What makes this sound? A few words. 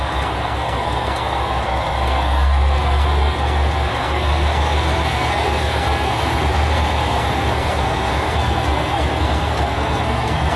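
diesel railcar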